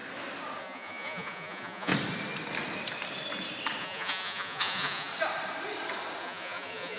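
Table tennis rally: the ball clicking sharply off the paddles and the table, several knocks a fraction of a second apart, the loudest about two seconds in. A murmur of voices runs underneath.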